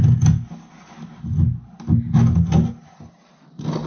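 Knife scraping around the inside edge of a metal cake pan to loosen a baked cake from its sides. It comes in short spells of rapid scraping and knocking, with a brief pause after about three seconds.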